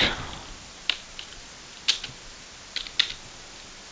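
A handful of separate computer keyboard keystrokes, a second or so apart and some in quick pairs, as a value is typed into a field.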